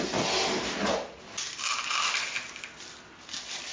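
Loose granular pon substrate scooped and poured with a plastic cup into a plastic pot: a gritty rattling crunch of grains in bouts, dying down over the last second or so.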